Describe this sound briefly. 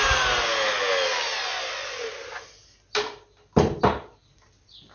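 Electric mixer beating a yogurt batter in a glass bowl.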